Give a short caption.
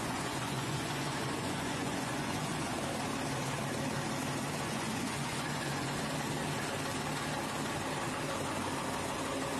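Electric-motor-driven chaff cutter running steadily as green fodder stalks are fed in and chopped: a constant rushing noise over a steady low hum.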